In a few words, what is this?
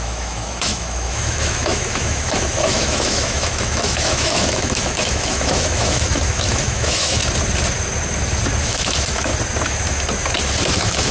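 bamboo chopping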